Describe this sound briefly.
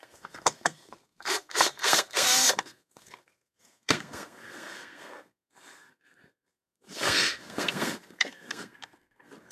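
Cordless drill-driver run in several short whirring bursts, backing out a stuck screw from a Shark vacuum's plastic housing, with knocks and clicks of handling between bursts.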